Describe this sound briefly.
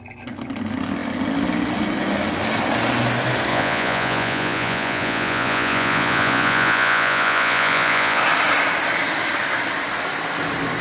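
Marx tinplate toy train running around three-rail track: a Commodore Vanderbilt locomotive with a Marx double-reduction 400 electric motor pulling 16 Marx cars, a steady rumble of motor and wheels on the tin rails.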